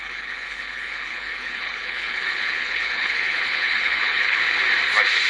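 Steady hiss from an AM car radio's speaker as it receives 2-metre FM through a homebrew converter by slope detection, with no voice on the channel; the noise grows slowly louder. Near the end a voice starts to come through the radio.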